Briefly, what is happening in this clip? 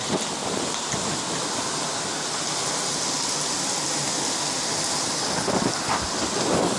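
Sliced rehydrated shiitake mushrooms and onions sizzling steadily in oil in a frying pan, with a few short scrapes and knocks of stirring.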